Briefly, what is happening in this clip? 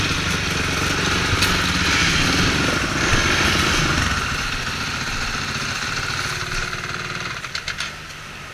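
Off-road vehicle's engine running under way, with wind rushing over the microphone.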